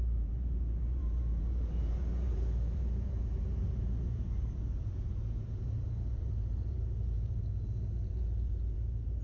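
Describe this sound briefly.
City street traffic: a steady low rumble.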